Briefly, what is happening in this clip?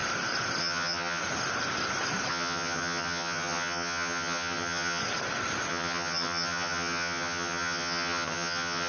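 Steady chorus of forest insects: several high, unbroken tones held over an even hiss.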